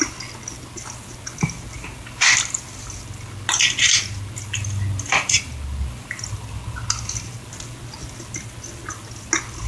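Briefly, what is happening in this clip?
Close-miked chewing and wet mouth sounds of someone eating pizza.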